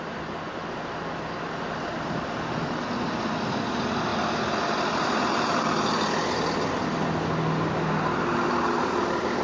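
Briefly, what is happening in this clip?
Class 170 Turbostar diesel multiple unit arriving at a platform.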